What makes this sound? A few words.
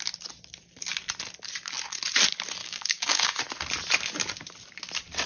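foil wrapper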